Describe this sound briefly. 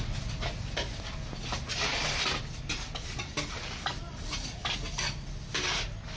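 Irregular scrapes and taps of a hand trowel working a freshly cast cement pipe.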